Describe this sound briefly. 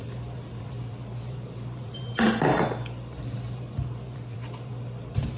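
Kitchen handling sounds while a raw turkey is seasoned and stuffed with apples in a metal roasting pan.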